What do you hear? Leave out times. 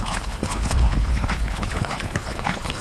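Horses cantering on a sand arena, their hoofbeats soft and uneven.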